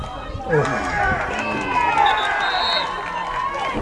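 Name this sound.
crowd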